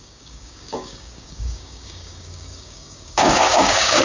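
Chopped onion and capsicum sizzling in hot oil in a kadai while a spatula stirs them; the sizzle starts suddenly about three and a half seconds in, after near quiet.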